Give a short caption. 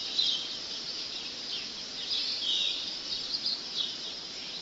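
Countryside ambience: a steady high insect trill, like crickets.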